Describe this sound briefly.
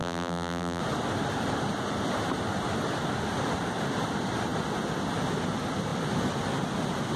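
Rain-swollen, muddy stream rushing over rocks below a small waterfall: a steady, unbroken rush of water.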